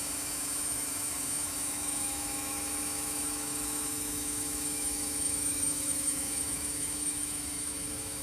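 Heidelberg SBD cylinder die-cutting press running, a steady mechanical hum with a high-pitched whine over it and no distinct knocks.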